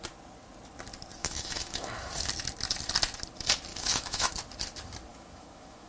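Foil wrapper of a 2018 Donruss Optic baseball card pack being torn open, a faint run of crinkly tearing that starts about a second in and dies away near the end. Two light clicks come just before it.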